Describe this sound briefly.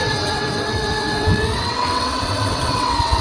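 Electric fishing reel's motor whining steadily as it winds a hooked fish up on a heavily loaded line.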